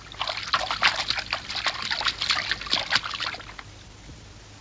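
Water splashing in a wooden bucket as hands scoop it up to wash a face: a quick run of irregular splashes and drips that stops about three-quarters of the way through.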